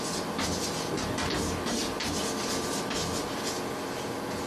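Chalk writing on a blackboard: short, irregular scratches and taps as a line of words is written.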